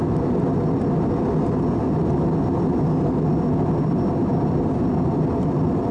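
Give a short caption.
Steady cabin drone of an Airbus A320 in flight, heard from a seat over the wing: engine and airflow noise, low and even, with no change in pitch or level.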